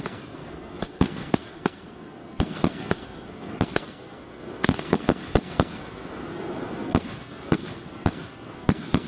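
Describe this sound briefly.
Fireworks display going off: a fast, irregular run of sharp bangs, many in quick clusters of two or three, over a continuous rushing hiss.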